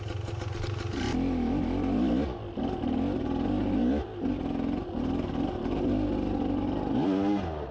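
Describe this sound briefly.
Beta enduro motorcycle engine under load on rocks, revved in repeated throttle bursts whose pitch climbs and drops.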